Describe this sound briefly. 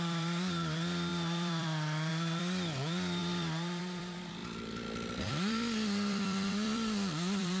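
STIHL MS 460 two-stroke chainsaw cutting into the base of a jackfruit tree trunk.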